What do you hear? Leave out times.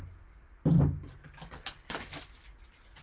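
Plastic shrink wrap being slit and pulled off a cardboard trading-card box: a run of sharp crackles and taps.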